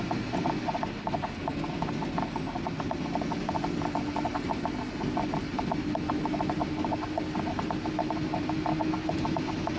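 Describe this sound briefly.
Vehicle cabin noise at highway speed: a steady road and engine drone with a constant fast rattling tick.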